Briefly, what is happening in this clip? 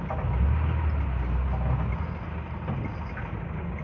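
Owner-type jeep driving along a town street, heard from inside.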